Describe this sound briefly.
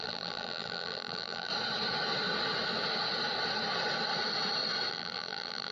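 Gas brazing torch flame running with a steady, even hiss, heating a steel tube as a bronze rod is melted into the joint.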